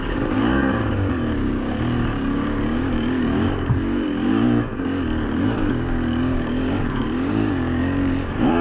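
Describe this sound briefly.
Beta enduro motorcycle engine revving up and down constantly as the bike is ridden over rocky single track.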